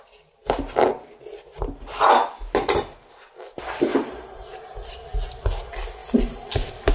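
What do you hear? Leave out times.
A knife cutting through a slab of laminated butter dough along a steel ruler in several separate strokes, with the ruler and dough pieces being handled between cuts.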